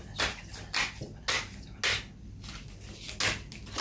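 A deck of tarot cards handled and shuffled by hand, giving a string of sharp, light card slaps about every half second, with a short pause in the middle.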